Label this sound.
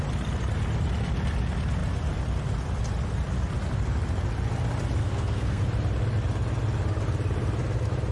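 tractor engine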